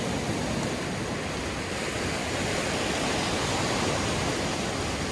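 Ocean surf washing onto a sandy beach: a steady, even wash of noise with no distinct breaks or impacts.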